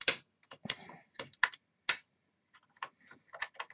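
Irregular sharp clicks and taps, about a dozen in four seconds, from fingers handling a CPU socket tester seated in a motherboard's processor socket.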